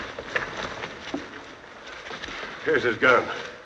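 Brief lines of men's speech in film dialogue, with a few small knocks and rustles between them.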